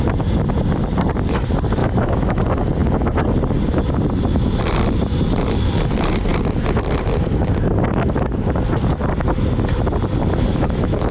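Loud, steady wind buffeting the camera microphone of a road bike ridden at racing speed, with many small knocks and rattles running through it.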